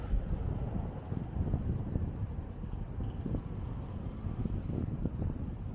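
Wind buffeting the camera's microphone: an uneven, gusting low rumble.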